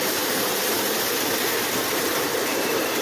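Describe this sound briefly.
Lionel O27 model trains running on the layout's track, a steady sound of wheels and electric motors.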